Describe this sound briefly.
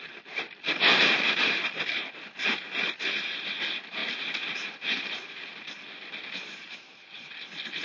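Rushing wind and water as a rigid inflatable boat runs across the sea, with uneven gusts and splashes against the hull.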